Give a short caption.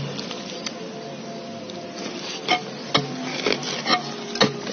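A long-handled narrow digging spade jabbed down into hard soil and tree roots: about eleven sharp, uneven knocks.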